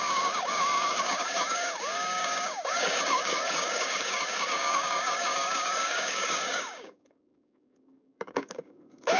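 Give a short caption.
Countertop blender blending a thick smoothie with a little ice.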